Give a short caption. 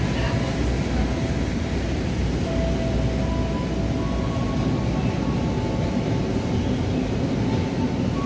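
Long-distance passenger train rolling through the station, a steady rumble of wheels on rail with a faint intermittent wheel squeal.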